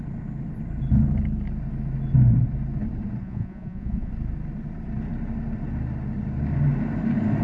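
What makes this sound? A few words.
vehicle engine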